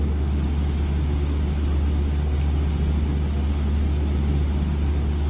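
Diesel engine of a Hydra mobile crane running with a steady low drone while the crane holds a generator on its lifting strap.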